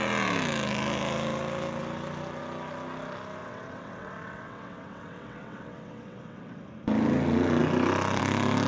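A lifted Toyota 4Runner's engine passing close under throttle, its pitch dropping as it goes by, then fading as it runs off down the drag strip. About six and a half seconds in, an abrupt change to two pickup trucks racing side by side, engines much louder and climbing in pitch.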